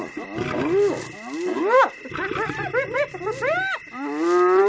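Spotted hyenas calling: a rapid run of short yelping cries that rise and fall in pitch, several voices overlapping, then a longer call that climbs in pitch near the end, over a low rumble.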